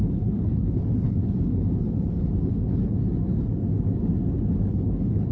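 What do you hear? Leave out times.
Steady low rumble inside the cabin of an Airbus A321 taxiing: the engines running at low power and the wheels rolling along the taxiway.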